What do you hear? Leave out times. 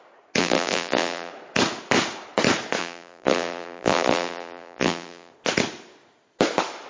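Aerial fireworks going off overhead.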